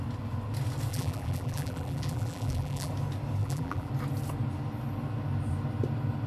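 Steady low hum of kitchen machinery, with scattered soft rustles and light taps, mostly in the first half, as raw pork cutlets are picked up and pressed into flour.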